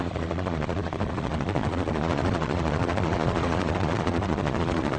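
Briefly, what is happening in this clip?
Tour helicopter in flight heard from aboard.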